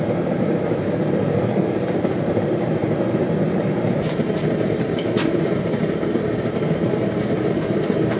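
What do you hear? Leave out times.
Forge burner running steadily while steel is heated.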